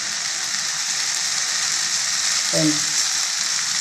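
Semolina and ghee cooking in water in a kadai on the stove, a steady sizzling hiss, as sugar is added for rava kesari.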